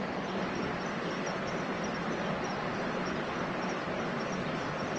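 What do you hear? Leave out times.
Steady rain falling, with insects chirping in a continuous, fast, high-pitched pulse over it.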